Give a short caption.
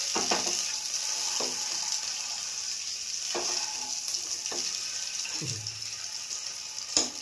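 Peeled hard-boiled eggs sizzling as they fry in oil in an open pressure-cooker pan, with a steel spoon clinking and scraping against the pan as they are turned.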